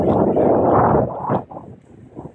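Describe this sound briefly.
Gusts of wind buffeting the microphone.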